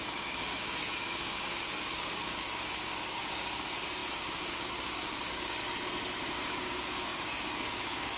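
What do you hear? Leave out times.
Sawmill bandsaw machinery running steadily, a continuous mechanical drone with a high hiss over it.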